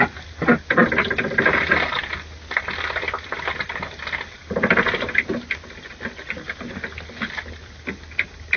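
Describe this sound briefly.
Chickens and ducks pecking and shuffling in straw bedding.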